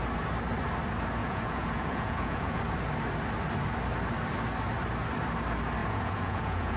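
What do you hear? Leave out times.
Tokyu 8500 series electric train running along the line, heard from inside its leading car: a steady low rumble, with a few sharp clicks and knocks from the wheels and track.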